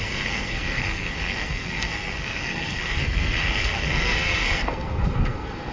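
Wind rumble and road noise on the microphone of an action camera riding on a road bike in motion. A steady high hiss over it cuts off abruptly about four and a half seconds in.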